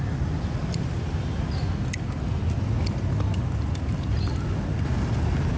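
Steady low rumble of road traffic, with a few sharp metal clicks as a slim Zippo lighter is handled; the clearest, about two seconds in, rings briefly.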